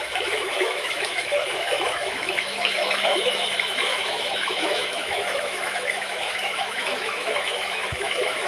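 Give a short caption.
Water trickling and lapping in a shallow pool as a pygmy hippo calf moves through it, a steady running-water sound.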